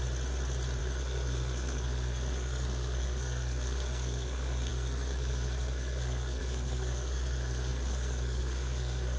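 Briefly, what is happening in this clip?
Truck-mounted borewell drilling rig running steadily while drilling, a heavy engine drone with a regular low pulsing throughout.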